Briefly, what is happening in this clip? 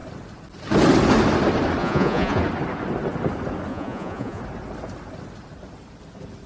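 Thunderstorm at night.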